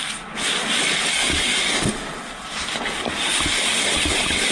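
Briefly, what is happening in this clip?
Paper towel rubbing round the inside of a wooden bowl as it is wiped out, in two spells of soft scratchy scrubbing, with a few light knocks of the bowl being handled.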